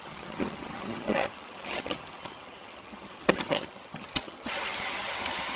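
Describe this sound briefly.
A cardboard shipping box being cut open and handled: a few sharp snips and knocks as the packing straps and tape are cut with scissors.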